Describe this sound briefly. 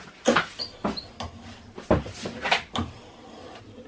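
Irregular clicks, knocks and rattles of hard plastic parts being handled in a small plastic bench vise as it is worked and the fidget spinner is taken out of its jaws.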